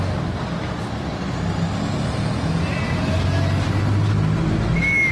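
Intercity coach's diesel engine running as it pulls away and drives past close by, growing louder as it nears. A short high-pitched squeal near the end is the loudest sound.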